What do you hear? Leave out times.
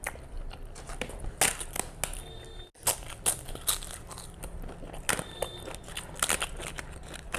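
Close-miked eating with the hands: crisp, crackly crunching bites and chewing, mixed with the wet squish of rice and kadhi being worked by the fingers.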